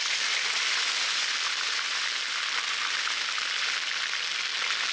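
Chunks of marinated pork belly sizzling in hot oil in a wok. The sizzle starts suddenly as the first piece goes in and carries on as a steady hiss with small crackles.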